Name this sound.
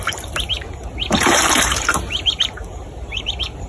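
duckling splashing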